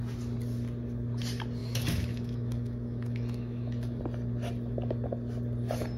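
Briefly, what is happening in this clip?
Small irregular scrapes, clicks and taps of sculpting tools and fingers working soft Sculpey polymer clay, over a steady low hum.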